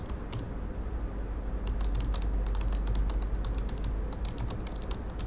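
Typing on a computer keyboard: two runs of quick keystrokes with a pause of about a second between them.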